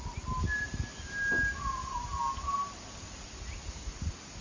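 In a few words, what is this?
insects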